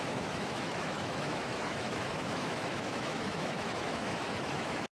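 Floodwater rushing fast over a road, a loud steady roar of water that cuts off suddenly near the end.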